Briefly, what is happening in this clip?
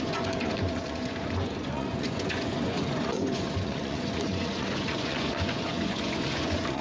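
Party boat's machinery running with a steady drone and a constant hum, under background voices of anglers along the rail. Scattered clicks and knocks come through.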